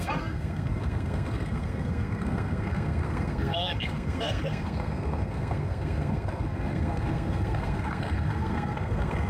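Steady low road and engine rumble inside a car cabin moving at highway speed. Short voice-like sounds come through near the start and again about three and a half seconds in.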